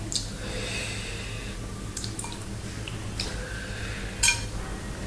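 A metal spoon clicks and scrapes against a glass bowl while scooping chickpea curry onto naan, with a few sharp clinks, the strongest near the end. There are soft eating sounds and a low steady hum under it.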